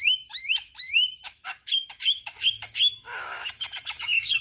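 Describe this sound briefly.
Javan myna singing: a varied stream of rapid clicking, chattering, squawky and short whistled notes.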